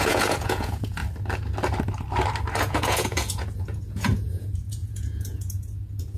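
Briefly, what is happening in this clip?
Clear plastic blister packaging on a cardboard backing card crinkling and tearing as hands pry it open.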